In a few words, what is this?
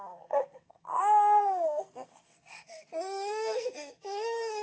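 baby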